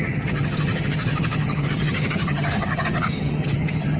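Golden retriever puppy panting quickly and steadily, worn out and thirsty, over a steady low rumble.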